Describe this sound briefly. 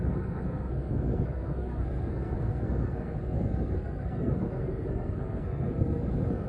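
Steady road noise from inside a car cruising at highway speed: a continuous low rumble with no breaks.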